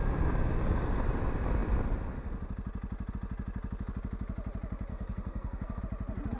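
Honda CRF300 Rally's single-cylinder engine running under the rider. It is loud and rough for about two seconds, then drops to a steady, even low-rpm pulsing, and picks up again near the end.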